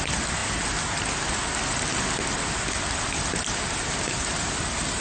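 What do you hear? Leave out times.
Steady rain, an even hiss with scattered close drops ticking sharply.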